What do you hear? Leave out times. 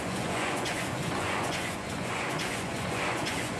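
MY1300 automatic top-feed duplex cutting machine running.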